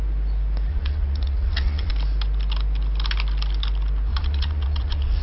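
Typing on a computer keyboard: a run of irregular light key clicks, over a steady low hum.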